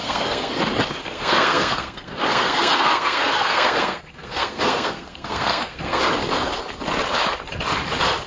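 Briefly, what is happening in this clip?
Wind on the microphone and skis scraping over snow during a ski run.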